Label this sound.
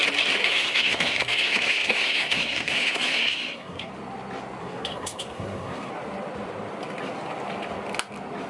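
ice cubes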